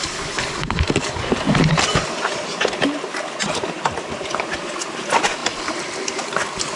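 Scattered light clicks and knocks, with a cluster of heavier thuds about a half to one and a half seconds in, over a steady background hiss.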